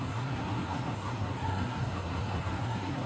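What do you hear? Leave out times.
1963 Chevrolet C10 pickup's V8 engine idling steadily.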